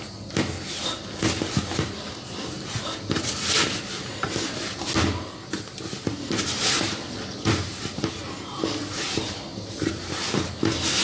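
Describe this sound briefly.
Hands kneading crumbly cornstarch dough in a plastic bowl, with irregular thumps as the dough is pressed and knocked against the bowl between softer rustling.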